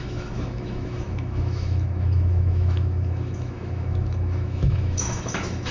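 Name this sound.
dishes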